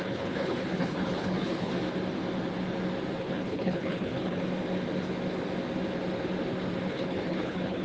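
Steady cabin noise inside an Embraer E195 airliner taxiing: the even drone of its GE CF34 turbofan engines at low power, with a steady low hum and air-conditioning hiss.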